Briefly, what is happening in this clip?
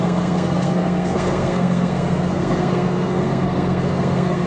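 Kioti DK5320 compact tractor's diesel engine running steadily.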